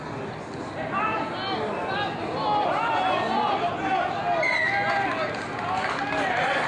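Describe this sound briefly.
Several voices shouting and calling over one another during a rugby scrum and the scramble at the try line.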